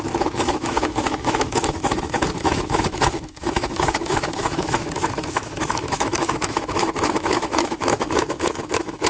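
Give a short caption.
A plastic Spirograph gear wheel driven around a toothed ring with a pen through it: its teeth meshing make a fast, steady clicking rattle, along with the pen tip scratching on paper.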